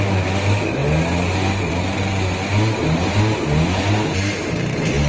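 Sawmill engine running, its pitch stepping up and down over a steady noisy wash.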